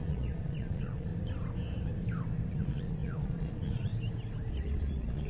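Evening bush chorus: insects pulse in a steady rhythm about twice a second, high-pitched, while birds give short falling chirps over it. A low steady hum runs underneath and grows a little stronger near the end.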